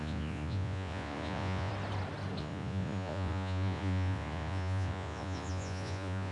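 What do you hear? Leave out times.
Outdoor ambience: a steady low hum under a light hiss of breeze.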